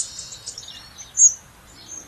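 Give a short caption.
Birdsong: a steady scatter of short, high chirps and calls from small birds.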